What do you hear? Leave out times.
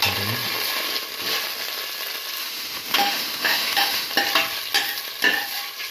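Beef and vegetables sizzling in clarified butter in a metal pot while being stirred, the utensil scraping and knocking against the pot.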